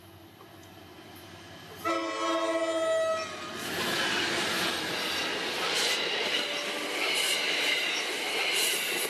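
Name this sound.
train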